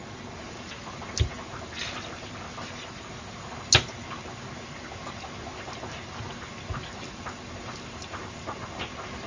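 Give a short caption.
Hands wrapping blanched cabbage leaves around a chopped chicken-breast filling on a plastic cutting board.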